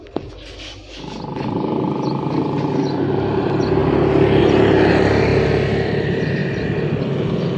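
A motor vehicle's engine passing on a road: it grows louder to a peak about four and a half seconds in, eases off, and cuts off abruptly near the end. A single knock comes about half a second in.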